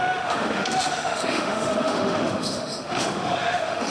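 Basketball bouncing on a hardwood court during live play, several sharp bounces over the steady background of the arena, with players' voices.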